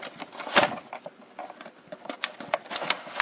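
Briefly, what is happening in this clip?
Cardboard toy box and its plastic packaging tray being opened by hand.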